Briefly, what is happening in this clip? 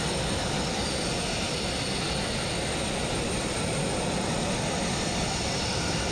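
Abrasive blast nozzle spraying fine crushed glass grit against a narrow boat's steel hull, a steady loud hiss of compressed air and grit striking the metal as it strips old paint.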